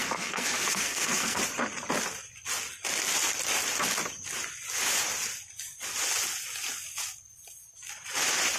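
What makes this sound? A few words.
plastic bag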